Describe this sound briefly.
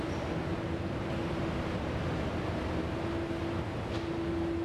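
Ducati 848's L-twin engine running at idle with a steady hum.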